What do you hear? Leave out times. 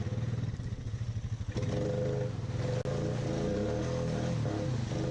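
ATV engine running under load through mud, its pitch rising and falling again and again as the throttle is worked.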